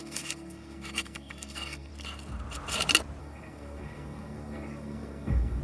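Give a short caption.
Lid being twisted off a glass mason jar.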